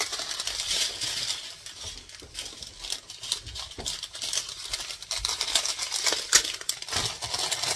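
Plastic packets of diamond-painting drills crinkling and rustling as they are handled, with many small crackles and clicks.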